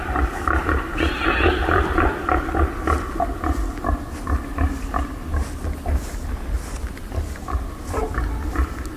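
Pig-like calls from an unseen animal, coming irregularly, over a steady low rumble.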